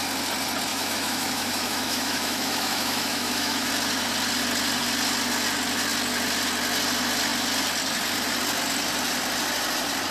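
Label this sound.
sawmill engine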